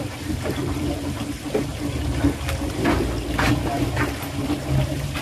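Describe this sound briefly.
Water running steadily.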